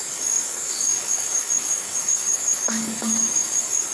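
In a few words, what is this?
insects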